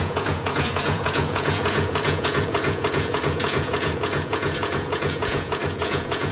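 Automatic wire nail making machine running, its cutting and heading strokes making a rapid, even mechanical clatter.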